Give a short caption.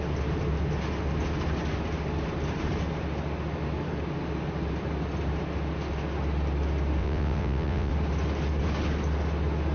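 Scania N230UD double-decker bus heard from inside the upper deck.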